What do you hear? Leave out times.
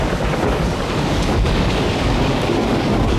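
Thunder rolling over steady rain.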